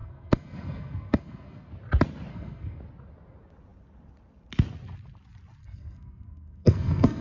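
Fireworks aerial shells launching and bursting: about seven sharp booms at irregular intervals, each followed by a rolling echo, with a short lull in the middle.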